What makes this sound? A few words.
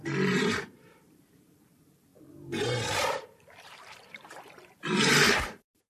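walrus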